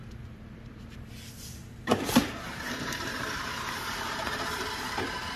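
iRobot Roomba i7+ robot vacuum starting a cleaning run: two sharp clunks about one and a half seconds in, then its vacuum motor and brushes running steadily as it backs out of its Clean Base dock.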